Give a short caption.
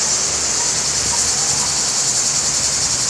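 Steady high-pitched drone of a cicada chorus in the surrounding trees, with a low rumble of wind on the microphone.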